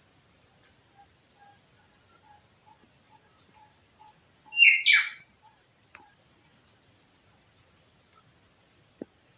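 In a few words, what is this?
bird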